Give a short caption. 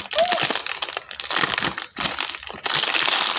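Crinkly plastic snack packet rustling and crackling as a baby monkey's hands dig into it, with a couple of brief pauses.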